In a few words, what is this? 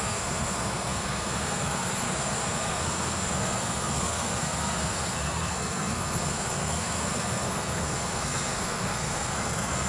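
jet airliner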